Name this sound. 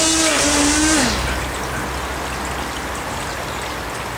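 string trimmer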